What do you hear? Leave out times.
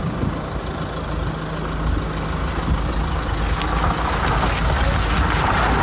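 Mahindra Scorpio N SUV engine running low and steady as the vehicle crawls through mud.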